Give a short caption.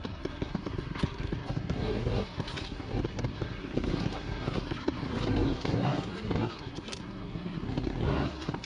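Sherco trials motorcycle engine blipped over and over.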